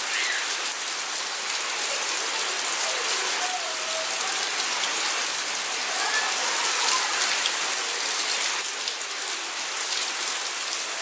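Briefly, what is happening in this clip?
Steady rain.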